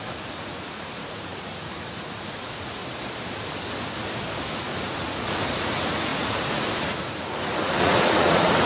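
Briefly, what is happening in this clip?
Waterfall rushing.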